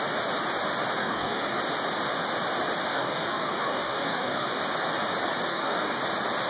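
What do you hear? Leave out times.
Steady, loud rush of South Fork Eagle River Falls, a large cascade of whitewater over rock.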